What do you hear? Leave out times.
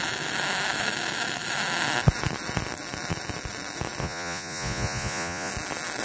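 MIG welding arc on a steel truck frame rail, sizzling steadily as the wire feeds.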